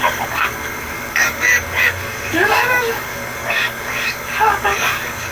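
A baby's short babbling and squealing sounds, coming in separate bursts with pauses between, one of them gliding up and back down about halfway through.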